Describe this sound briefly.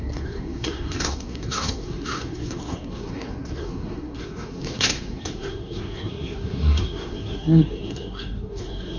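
Crisp fried papad being bitten, chewed and snapped apart by hand.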